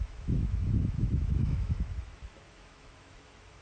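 Handling noise on a phone's microphone: about two seconds of low rumbling and dull bumps as the handset is held and moved, then only a faint steady hiss.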